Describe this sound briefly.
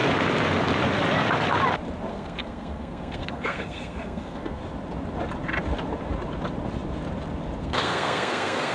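Wind and road noise around a Toyota Innova driving on a gravel road.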